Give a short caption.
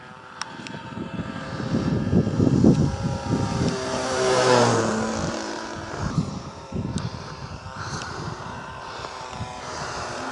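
Radio-controlled model airplane's engine and propeller flying past overhead.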